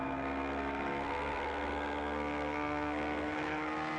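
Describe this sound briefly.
Supermoto motorcycle engine running on the throttle at track speed.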